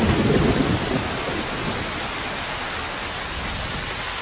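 Heavy rainstorm: a downpour with a low rumble of thunder that dies away about a second in, leaving the steady hiss of rain.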